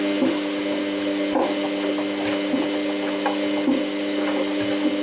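Samsung WF8804RPA front-loading washing machine turning its drum slowly, with a steady motor whine and a light knock about once a second as the load tumbles. The whine cuts off at the end.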